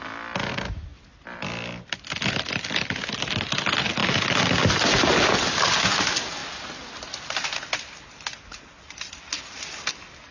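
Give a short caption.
Wooden tree trunk creaking and cracking under an African elephant's push.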